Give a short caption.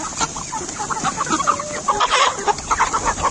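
A flock of desi chickens clucking, many short calls overlapping.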